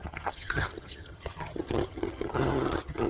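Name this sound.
frozen food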